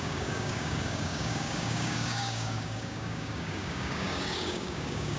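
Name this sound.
siren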